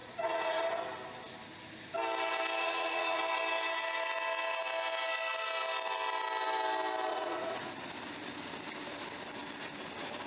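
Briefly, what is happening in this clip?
CSX freight locomotive's multi-note air horn sounding for a grade crossing.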